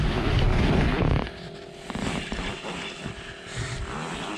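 Rustling of a winter jacket's fabric close to the microphone, loud for about the first second and a half, then fainter rustles and small ticks.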